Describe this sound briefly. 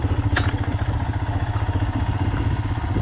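Motorcycle engine running steadily under way with a fast, even pulse, heard close up from the handlebars while riding over a stony gravel track.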